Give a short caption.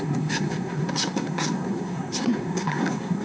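Tennis rally on a hard court.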